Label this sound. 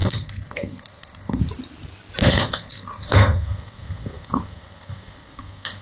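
bell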